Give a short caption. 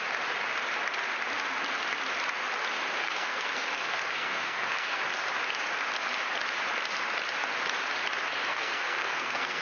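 Audience applauding: a long, even round of dense clapping that holds at one level.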